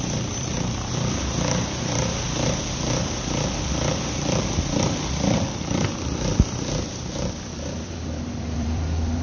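Trinity Spider rotary brush machine agitating a wet, soapy rubber entrance mat: a motor rumble with a churning scrub that pulses a few times a second, and one sharp click about two-thirds of the way in. Shortly before the end it gives way to a steady low hum.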